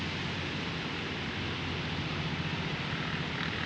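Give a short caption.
Khlong Saen Saep express boat passing close by: its diesel engine drone and the rush of its wake on the canal water.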